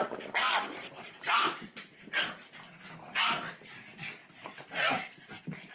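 Pug giving about six short, rough barks at irregular intervals, the noises of an excited greeting.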